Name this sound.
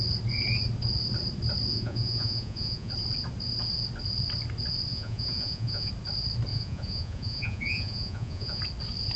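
cricket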